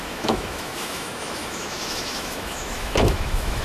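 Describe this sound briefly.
A plastic storage bin being handled and pushed into the back of a pickup truck.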